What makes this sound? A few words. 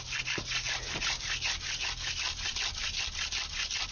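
fire drill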